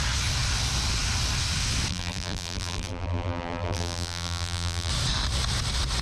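Air carbon arc gouging into the steel of a trailer hitch: a steady hiss and crackle of the arc and air jet blowing out old weld metal. It breaks off for about a second near the middle and starts again, over a steady low engine rumble.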